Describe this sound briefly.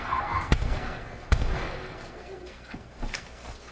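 A wooden loaf mold full of fresh cold-process soap batter banged down repeatedly on the counter.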